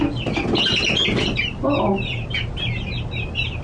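Buff Orpington and Barred Rock baby chicks peeping continuously in quick, short high chirps, with a louder flurry of chick movement in the wood-shaving bedding about a second in.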